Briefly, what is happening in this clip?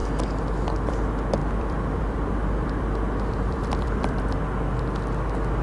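Steady mechanical hum and background noise, like an idling engine or plant machinery, with a few light clicks.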